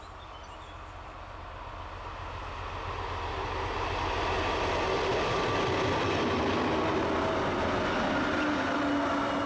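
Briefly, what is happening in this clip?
Class 225 diesel locomotive hauling four towed works shunting locomotives, approaching and passing close by.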